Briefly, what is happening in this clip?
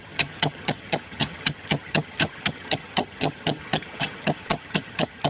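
Pestle pounding chillies, garlic and other spice-paste ingredients in a wooden mortar.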